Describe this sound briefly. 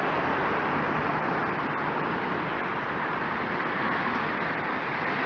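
Road traffic: a steady hum of passing vehicles.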